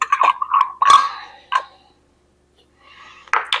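Glass canning jars clinking and knocking against each other and a metal steam canner as they are handled and set in place. There are several sharp clinks in the first two seconds, the loudest about a second in with a brief ring, then a pause and a few more clicks near the end.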